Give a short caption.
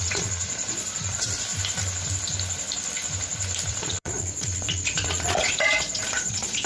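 Bok phool (agati flower) fritters in gram-flour batter deep-frying in hot oil in a steel kadai, a steady sizzle with crackling pops.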